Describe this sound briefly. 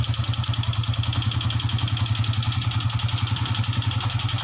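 Honda CG125's single-cylinder four-stroke pushrod engine running at a raised idle with a constant tappet tick-tick. The tick persists even after the head, cylinder and piston rings were redone and the tappets adjusted, and the engine stalls if let down to a slow idle.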